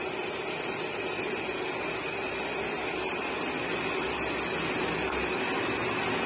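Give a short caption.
Steady hiss from an open idli steamer on a lit stove, growing slowly louder.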